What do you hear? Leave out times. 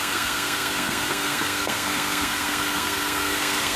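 Portable fire pump engine running steadily, driving water through a charged fire hose, which sprays from the nozzle with a steady hiss.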